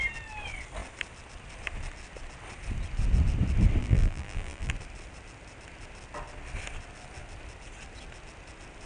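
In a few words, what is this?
rooster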